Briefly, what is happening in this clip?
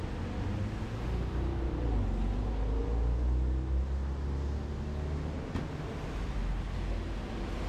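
Street traffic on a wet road in the rain: a steady hiss of tyres and rain.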